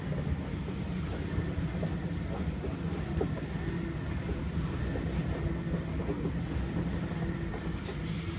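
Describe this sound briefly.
Sydney Trains Waratah double-deck electric train pulling out of the platform. Its wheels rumble steadily on the rails as the carriages pass, with a steady hum from the traction equipment.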